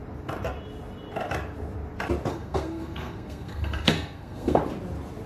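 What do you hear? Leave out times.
Scissors snipping through two layers of printed dress fabric, a dozen or so separate cuts at an uneven pace.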